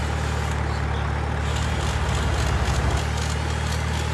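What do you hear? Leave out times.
Low, steady truck-engine drone that swells louder in several spells.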